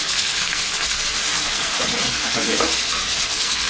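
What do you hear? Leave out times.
Pieces of snook frying in hot oil in a large aluminium pot, with a steady sizzle as more fish is laid into the oil.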